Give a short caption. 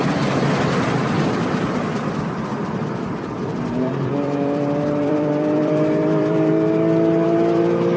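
BMW E46 M3's straight-six engine at full throttle on track.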